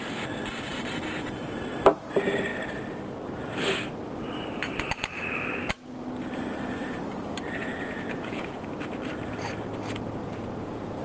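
Gloved hands handling and reassembling a pistol suppressor's metal tube and end cap: scraping and rubbing, with one sharp click about two seconds in and a cluster of small clicks around five seconds, over a steady hiss.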